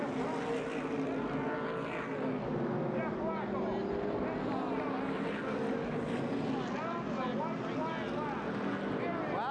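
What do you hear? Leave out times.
A pack of SK Modified race cars with small-block V8s running at racing speed around a short oval, heard from trackside: a steady, loud blend of engines whose pitch keeps rising and falling as the cars pass and go through the turns.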